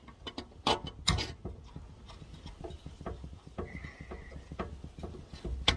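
Small metal clicks, taps and knocks of tools and carburettor parts being handled as the float bowl is taken off. A few sharper knocks come about half a second in, and again near the end, with a short squeak in between.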